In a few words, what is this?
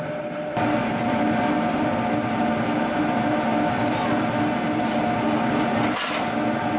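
pug mill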